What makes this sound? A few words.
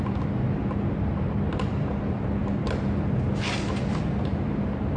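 screwdriver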